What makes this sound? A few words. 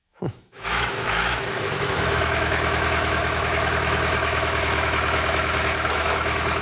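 tractor engine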